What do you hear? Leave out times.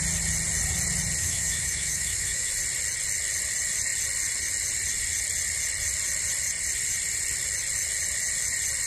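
Wind gusting on the microphone.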